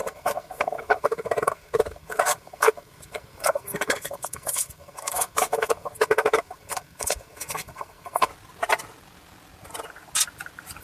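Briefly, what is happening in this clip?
Plywood box pieces being handled and fitted together by hand.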